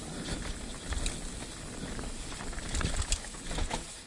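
Hardtail mountain bike ridden fast down a dirt singletrack: wind buffeting the camera microphone with a heavy rumble, tyres running over dirt, and frequent rattling clicks and knocks from the bike over the bumps. The rumble swells about a second in and again near the end.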